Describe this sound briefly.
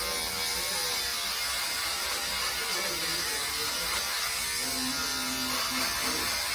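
Braun 6-in-1 electric shaver running steadily while shaving, its buzz wavering in pitch as it cuts through hair.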